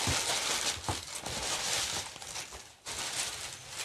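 Packing paper crinkling and rustling as a new sneaker is lifted out of its box, with a few soft knocks as the shoe is handled.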